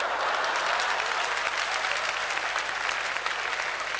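Audience applauding: dense, steady clapping that sets in right after the punchline and eases off slightly near the end.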